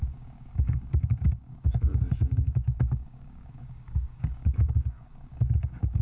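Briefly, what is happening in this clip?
Computer keyboard being typed on in several short bursts of keystrokes, each stroke a dull, low thud.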